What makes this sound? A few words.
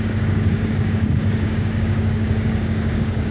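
traffic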